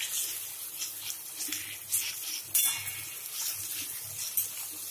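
Metal spatula scraping and stirring onions and garlic paste frying in oil in a kadai, over a steady sizzle. The scrapes come every half second or so, and the sharpest is about three seconds in.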